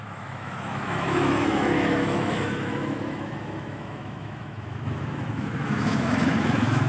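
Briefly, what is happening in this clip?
Two motor vehicles passing by one after the other. Each engine rises to a peak and fades away.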